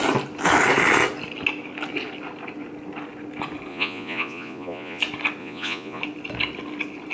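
Rice noodles slurped from a soup bowl, loud noisy sucking in the first second or so. Then quieter scattered clicks as chopsticks and a ceramic soup spoon work in the bowl, over a faint steady hum.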